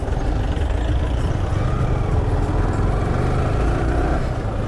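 Motorcycle running at road speed, heard from the rider's position, with a steady low wind rumble on the microphone.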